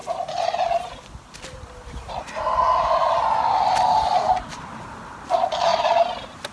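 Three dinosaur roars: a short one at the start, a long rough one about two seconds in that is the loudest, and a brief one near the end.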